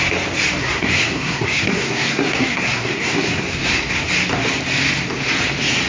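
Whiteboard eraser rubbing across a whiteboard in rapid back-and-forth strokes as the writing is wiped off.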